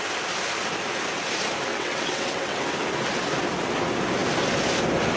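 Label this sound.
ocean waves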